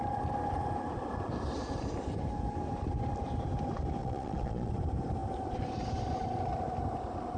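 Vehicle on the move at a steady speed: a steady engine whine that sinks slightly in pitch, with wind buffeting the microphone underneath.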